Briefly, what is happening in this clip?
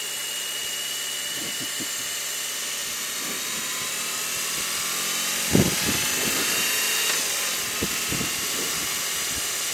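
BMW R18 Transcontinental's boxer twin running while under way, heard faintly under road and wind noise with a steady high whine.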